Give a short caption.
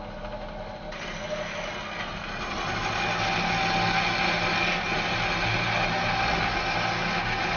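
Outdoor city ambience.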